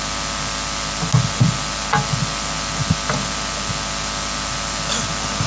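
A handful of scattered knocks and thumps, mostly dull and low with a few sharp clicks, as people sit down in chairs and set things on a table with microphones on it, over a steady electrical hum. Most of the knocks come in the first half, with a few more near the end.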